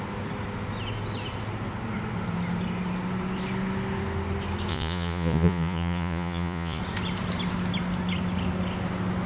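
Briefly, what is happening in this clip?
Low drone of a distant motor that fades in and out, with short high chirps of small birds scattered throughout and a single sharp knock late on.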